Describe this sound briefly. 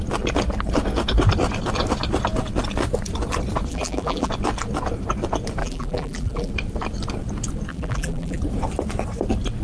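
Close-miked eating: wet chewing, lip smacks and mouth clicks as pieces of luchi, puffed fried flatbread, dipped in meat curry are eaten, with occasional crunches.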